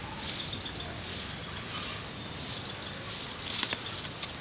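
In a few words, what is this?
bird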